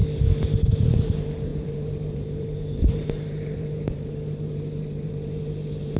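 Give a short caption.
A steady low electrical hum.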